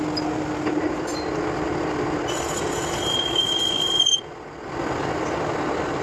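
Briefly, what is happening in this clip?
Metal lathe running and turning a steel gear blank, with a steady machine hum.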